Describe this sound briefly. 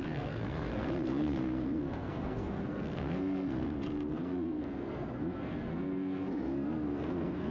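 Onboard sound of a Honda 450cc single-cylinder four-stroke motocross bike engine at race pace. Its pitch swings up and down again and again as the throttle opens and closes through jumps and ruts.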